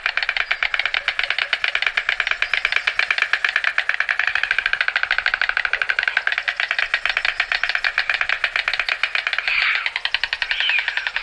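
White stork bill-clattering: a long, rapid, rattling run of beak clacks that stops shortly before the end, followed by a few brief, uneven sounds.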